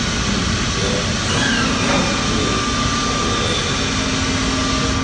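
Steady whirring hiss of a roll manipulator's DC-powered hydraulic pump motor running while its control buttons are held, with a faint steady tone joining about two seconds in. It drops away abruptly just before the end.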